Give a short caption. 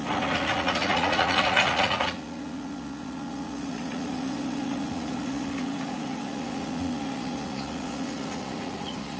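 Menzi Muck M535 spider excavator's diesel engine running at a steady speed while the machine works its boom and legs.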